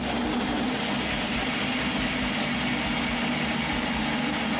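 Electric mixer grinder running at full speed, grinding dry-roasted flax seeds and peanuts with jaggery into a coarse powder. It starts abruptly and runs steadily, a constant whir over a low hum.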